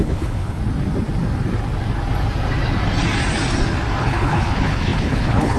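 City street traffic: a steady low rumble of passing vehicles, with a brief rise of hiss from a passing vehicle a little past two and a half seconds in.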